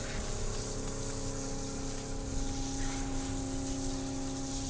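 A motor running steadily, a constant whine of several fixed pitches over a loud rushing hiss.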